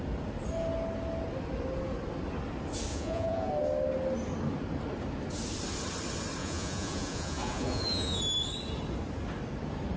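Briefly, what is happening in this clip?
New York City subway train in the station.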